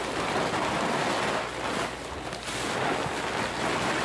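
Plastic packaging rustling and crinkling as bagged snack multipacks and groceries are handled, in irregular swells of noise.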